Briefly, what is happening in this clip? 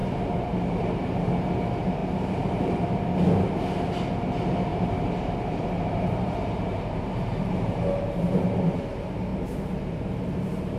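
Tokyo Metro 02 series VVVF-controlled subway car running at speed, heard from inside the car: a steady rumble of wheels and running gear with a faint steady whine running through it.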